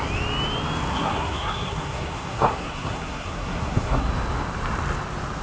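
RC Gee Bee model plane's electric motor and propeller throttling up for takeoff: a thin whine rising in pitch, then holding a steady high note. A few faint clicks, the sharpest about two and a half seconds in.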